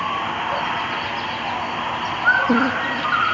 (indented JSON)
{
  "title": "The Funny Farm, Meaford, ON, Canada - Octet - outdoor sound installation",
  "date": "2016-08-26 15:00:00",
  "description": "Eight SM58 microphones in a tree, wired as tiny loudspeakers. Sound materials are birdsongs recorded in Ontario in 1951-52 by William WH Gunn. Zoom H2n with post EQ + volume tweaks.",
  "latitude": "44.54",
  "longitude": "-80.65",
  "altitude": "298",
  "timezone": "America/Toronto"
}